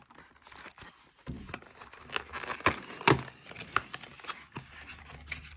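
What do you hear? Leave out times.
Cardboard product box being opened and a blender in a thin plastic sleeve slid out and handled.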